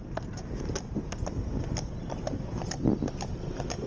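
Horse's hooves clopping on a tarmac road at a walk, about two to three hoofbeats a second, while it draws a cart, over a steady low rumble.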